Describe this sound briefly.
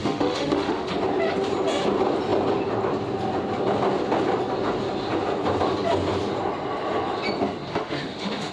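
Running noise heard inside a JR West 227 series electric train: a steady rumble with wheels clicking over the rail joints.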